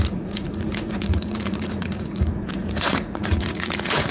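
Rustling and crinkling of trading cards and their paper packaging being handled, a string of short scrapes and clicks with louder rustles about three seconds in and near the end.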